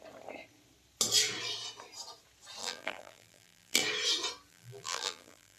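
Wire-mesh spider skimmer scraping and knocking against a steel kadai while fried cashews are scooped out of ghee. Two louder strokes come about a second in and about four seconds in, with a few lighter knocks between.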